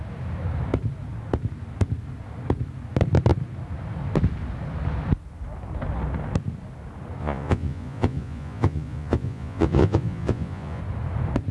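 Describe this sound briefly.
Daytime aerial fireworks.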